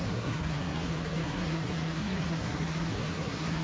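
Steady low hum under an even hiss, a continuous mechanical background drone that does not change.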